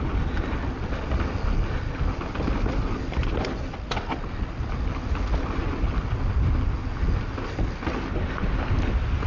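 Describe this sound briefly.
Wind rumbling over a GoPro Hero 8's microphone as a mountain bike descends a dirt forest trail, with tyres rolling over dirt and stones and frequent knocks and rattles from the bike over bumps.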